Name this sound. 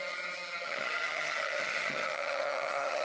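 sheep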